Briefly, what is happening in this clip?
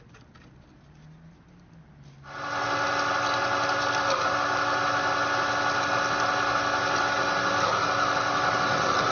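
Vertical milling machine spindle running with a twist drill cutting through a steel flat bar.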